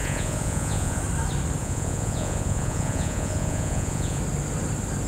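Crickets or similar night insects making a steady high-pitched drone, with a faint falling chirp repeating about twice a second.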